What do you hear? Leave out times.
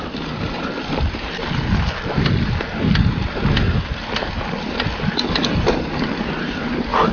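Trek Fuel EX 8 full-suspension mountain bike being ridden along a dirt singletrack: steady rolling tyre and bike noise with wind buffeting the microphone, broken by frequent small knocks and rattles from the bumpy trail.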